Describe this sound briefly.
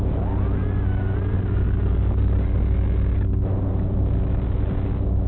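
FPV quadcopter's brushless motors whining over a steady low hum, their pitch rising and falling again and again with the throttle as the drone flips and turns.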